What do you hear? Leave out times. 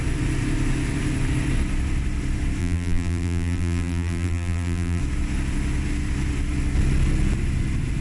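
Helicopter engine and rotor noise in flight, heard from on board as a steady drone.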